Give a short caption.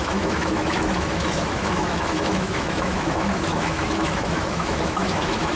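Steady rain falling, an even hiss with many single drops striking sharply on a surface throughout.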